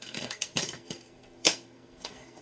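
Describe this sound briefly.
Computer keyboard keystrokes clicking in a quick, irregular run.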